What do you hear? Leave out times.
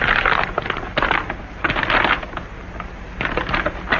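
A sheet of paper, a hand-drawn map, rustling and crackling as it is handled, in several short bursts.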